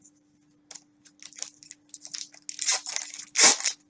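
Plastic trading-card pack wrappers crinkling and tearing as packs are ripped open by hand, in quick rustles that get louder and busier after about two and a half seconds, the loudest rip near the end.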